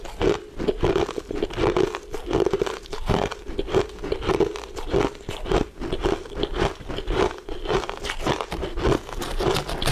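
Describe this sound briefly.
Crushed ice being bitten and chewed: a dense, continuous stream of crisp crunches with no pauses.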